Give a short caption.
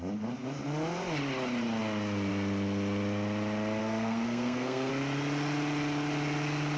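A loud engine running under load.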